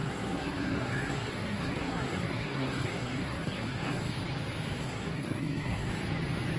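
Steady low background rumble, with a few faint short chirps about two and a half to three and a half seconds in.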